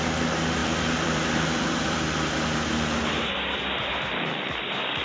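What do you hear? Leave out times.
Steady drone of a twin-turboprop airliner's engines and propellers heard inside the cockpit on final approach and touchdown, with a few steady hum tones under a loud rushing noise.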